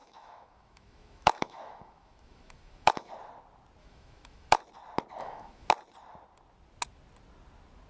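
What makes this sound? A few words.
pistol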